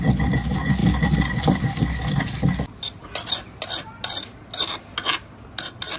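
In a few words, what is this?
mortar and pestle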